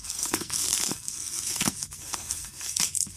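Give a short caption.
Black plastic parcel wrapping and packing tape being torn and crumpled open by hand: irregular crinkling of plastic broken by short sharp rips.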